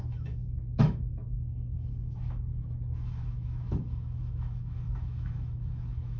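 A plastic bottle of tanning mousse set down on a plastic toilet lid with a single sharp knock about half a second in, then a lighter tap about three seconds later. A tanning mitt rubs faintly on bare skin over a steady low hum.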